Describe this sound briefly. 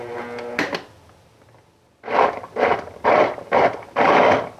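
Countertop blender with a plastic jar of raw onion, tomato, garlic and a little water for tomato sauce: a few clicks, a short steady motor hum.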